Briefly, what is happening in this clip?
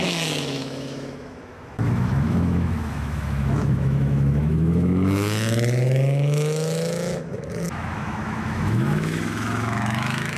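Cars accelerating away one after another, starting with a Corvette, each engine revving up with its pitch climbing as it pulls off.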